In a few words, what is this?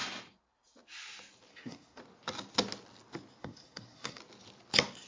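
chisel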